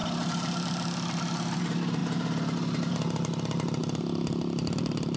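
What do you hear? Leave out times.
Yamaha YL2C 100 Trailmaster's single-cylinder two-stroke engine idling steadily, running better with a new magneto-side crankshaft seal fitted. The owner still suspects a carburetor fuel problem, possibly the float.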